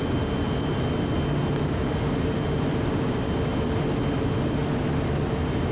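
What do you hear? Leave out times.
Steady in-flight drone of a Kodiak 100's turboprop engine and propeller, a low hum with a thin high whine over it.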